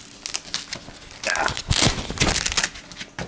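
Rustling and handling of a fabric light bag as an LED light bar is taken out of it, with one loud, short rasping noise about one and a half seconds in.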